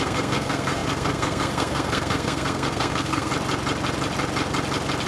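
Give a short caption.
Csepel D-352 fire truck's diesel engine idling steadily with a knocking beat, its sound changing abruptly a few times.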